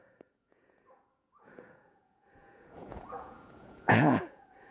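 Undergrowth rustling and crackling as someone pushes through pine scrub, starting about two and a half seconds in, with a single loud short call near the end.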